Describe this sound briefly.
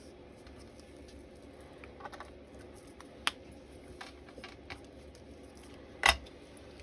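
Light handling of paper and a marker on a cutting mat.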